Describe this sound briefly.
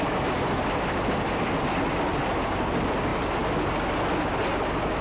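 Rock clattering and tumbling over the steel grizzly bars of a mobile crushing and screening plant's feeder, a dense, continuous rattling din.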